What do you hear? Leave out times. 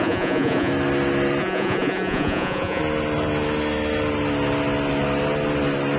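Hand-held engine-driven ballast tamper running continuously, its tine vibrating in the track ballast as it packs the stones under a railway sleeper.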